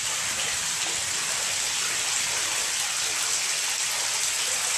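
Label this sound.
water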